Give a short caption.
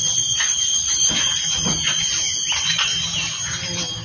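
Insects buzzing in a steady, high-pitched continuous drone, with scattered faint clicks.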